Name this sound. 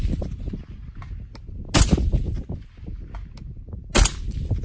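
rifle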